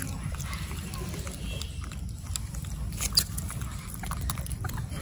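Baby rhesus macaques chewing food and shuffling about, with scattered small clicks and a sharper click about three and a half seconds in, over a steady low rumble.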